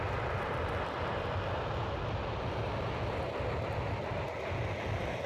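Aerojet Rocketdyne RS-25 liquid-hydrogen/liquid-oxygen rocket engine test firing, heard across open ground as a steady, continuous roar with a deep low rumble underneath.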